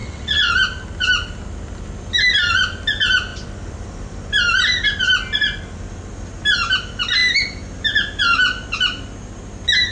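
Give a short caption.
Yellow-throated (chestnut-mandibled) toucan calling over and over.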